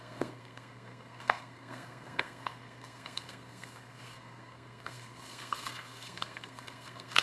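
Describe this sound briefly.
Sheet of origami paper crinkling and rustling as it is folded and creased by hand, in irregular soft crackles and taps.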